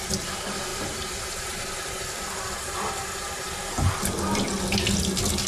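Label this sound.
tap water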